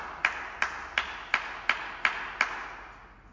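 Hand clapping in a steady rhythm, about three claps a second, echoing in a large hall, dying away about two and a half seconds in.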